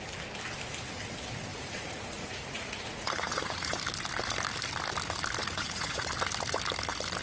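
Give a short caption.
Steady heavy rain falling.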